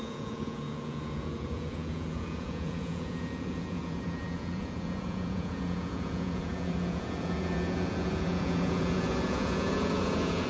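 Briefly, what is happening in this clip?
Diesel multiple unit, a CrossCountry Class 170 Turbostar, with its underfloor diesel engines running in a steady low hum.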